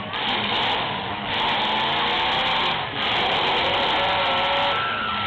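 Demolition derby cars' engines revving hard together, a loud dense racket with the pitch rising and falling.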